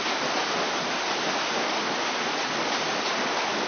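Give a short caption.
Steam paddle wheel of the PS Melbourne churning the river water.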